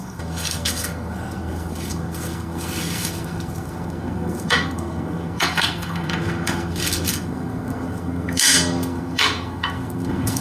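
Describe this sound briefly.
Scattered metallic clicks and knocks of hand tools working the A-arm mounting bolts loose on a Yamaha YFZ450 frame.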